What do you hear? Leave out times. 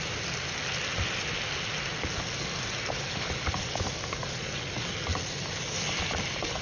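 Chicken wings sizzling in a stainless steel pot: a steady frying hiss with scattered sharp pops of spattering fat.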